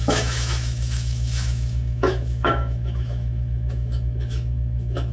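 Parts of an indoor smokeless grill being unpacked and handled: plastic wrapping rustles for the first two seconds, then two light knocks about half a second apart as a tray is fitted into the grill base.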